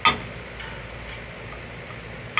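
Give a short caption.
Small hammer striking a brass punch set against the shoulder of a Mud-Skipper longtail's propeller, about five sharp metallic knocks at uneven spacing, knocking the prop loose from its shaft.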